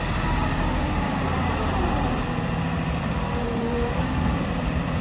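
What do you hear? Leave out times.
Caterpillar M318F wheeled excavator's diesel engine running steadily while the upper structure slews and the boom and bucket move.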